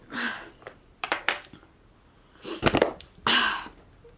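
Handling noise from makeup items being picked up and set down: a few sharp clicks, a thump about three seconds in, and a couple of short rustles.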